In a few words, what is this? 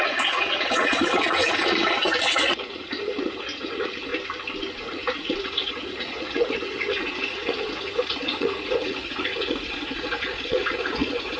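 water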